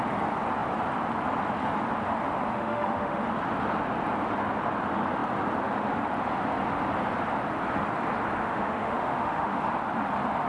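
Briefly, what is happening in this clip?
A steady, even roar of engine noise with no sharp sounds in it.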